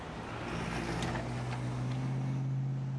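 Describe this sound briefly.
City traffic at a road junction: cars and other motor vehicles running and passing in a continuous wash of engine and tyre noise.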